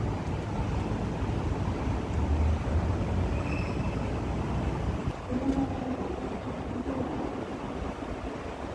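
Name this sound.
traffic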